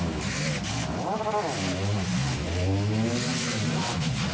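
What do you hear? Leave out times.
Several small demolition-derby cars' engines revving hard, their pitch rising and falling as they push and ram, with a few sharp bangs of car bodies colliding.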